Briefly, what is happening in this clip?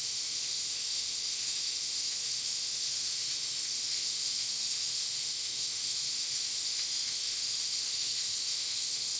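Car wash water spray: a steady, even hiss of water jets that neither starts nor stops.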